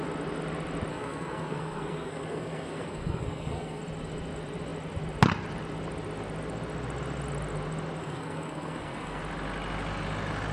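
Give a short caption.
Distant Airbus A330neo's Rolls-Royce Trent 7000 jet engines running as it moves along the runway.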